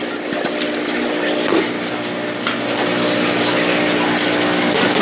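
Aquarium filtration running: a steady trickle of water from the hang-on-back filter and circulation pump, with a steady motor hum under it. Two short sharp clicks, one a little under two seconds in and one near the end.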